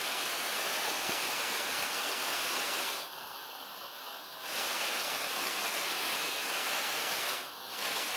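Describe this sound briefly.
Waterfall rushing steadily, a dense even roar of falling water on rock.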